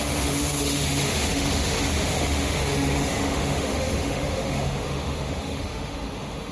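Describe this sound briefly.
E4 series Max double-decker Shinkansen pulling out of the station and running past the platform.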